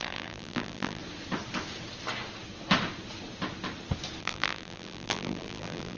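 Chalk writing on a blackboard: irregular sharp taps and short scrapes, about two a second, with the loudest tap about two and a half seconds in.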